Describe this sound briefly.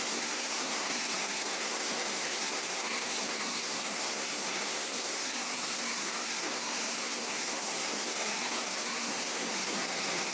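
Heavy rain pouring down steadily as an even, dense hiss.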